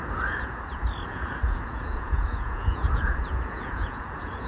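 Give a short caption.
A small songbird singing.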